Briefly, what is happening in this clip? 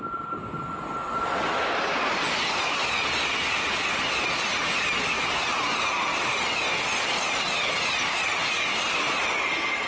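TGV Réseau high-speed trainset passing at speed.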